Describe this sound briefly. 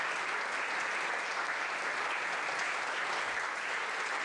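A large audience applauding: dense, steady clapping that holds at one level throughout.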